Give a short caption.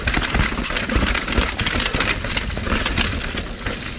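A 2020 Norco Torrent HT S2 steel hardtail mountain bike rattling and clattering as it rides down a rough, rocky trail: a continuous run of metallic clinks and knocks from the bike, with a low rumble underneath.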